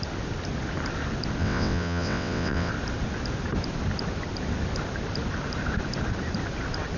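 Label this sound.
kayak paddling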